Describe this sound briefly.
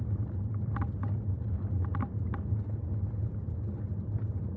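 Car cabin noise while driving: a steady low drone from the engine and road.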